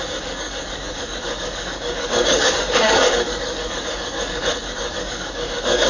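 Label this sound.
breathing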